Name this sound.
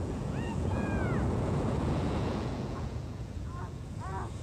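ocean surf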